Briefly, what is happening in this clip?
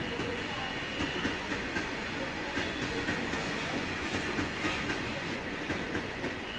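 Railway wagons rolling past at speed close by, the wheels clattering steadily over the rail joints, with a thin high wheel squeal now and then.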